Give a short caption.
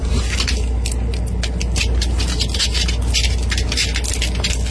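Small dog chewing on a plush toy.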